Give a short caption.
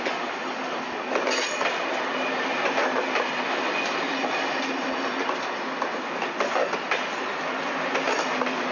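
A train of Corail passenger coaches rolling slowly past, wheels clacking irregularly over rail joints above a steady hum.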